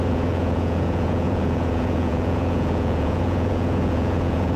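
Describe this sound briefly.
Taylorcraft BC12D-85's four-cylinder Continental C-85 engine and propeller running steadily at cruise power, heard from inside the cabin, with a low drone that does not change.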